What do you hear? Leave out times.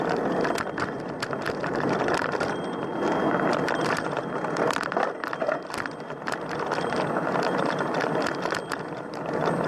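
Steady rushing road and traffic noise.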